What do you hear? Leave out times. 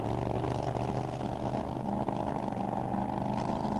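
Alcohol-burning V8 of a top alcohol funny car running.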